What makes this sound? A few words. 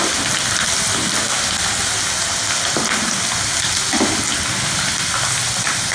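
deep frying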